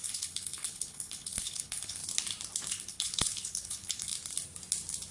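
Mustard and fenugreek seeds and dried red chillies frying in hot sesame oil: a light sizzle dotted with small crackles and pops. It swells suddenly into a louder sizzle near the end.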